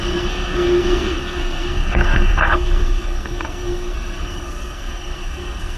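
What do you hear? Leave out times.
Airflow of a paraglider in flight buffeting the camera microphone, a steady low rush with a faint steady tone underneath.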